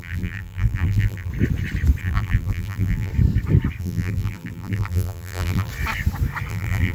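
Waterfowl calling: short, repeated honking calls, clearest near the end, over a loud, uneven low rumble.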